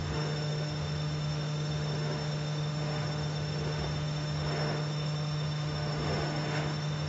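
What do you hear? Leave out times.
Steady low electrical hum with faint hiss and a thin high whine, under a few faint scattered clicks and rustles.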